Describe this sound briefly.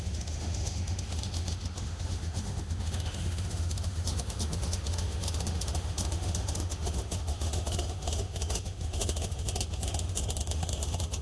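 A vehicle engine drones steadily at a low pitch.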